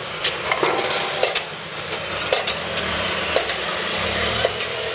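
Steady street-traffic background with scattered sharp metallic clicks and ticks.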